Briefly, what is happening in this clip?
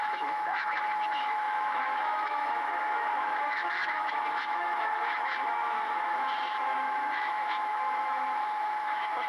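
A distant AM broadcast on 1161 kHz medium wave, Radio Tamanrasset, heard on a radio receiver as a weak voice buried in heavy static, with a steady whistle just under 1 kHz from interference by another station's carrier.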